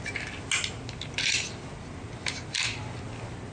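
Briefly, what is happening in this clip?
Carbon-fibre tripod leg and its plastic leg-lock cam being handled: a scattering of light clicks and short scrapes.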